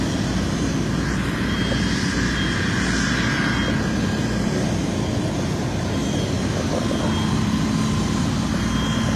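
Diesel engines of fire trucks running at a working fire, a steady, loud drone with a low hum that does not change.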